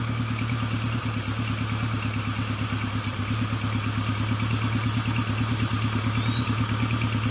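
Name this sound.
motorcycle engine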